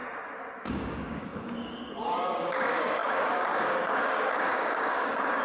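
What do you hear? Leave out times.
Table tennis rallies: the ball clicking off the paddles and the table in quick, irregular exchanges, each hit with a short high ping. Several stretches of louder, noisy sound with voices come and go between them.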